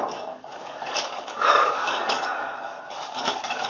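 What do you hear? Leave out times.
Clattering and rattling of small objects being rummaged through and handled.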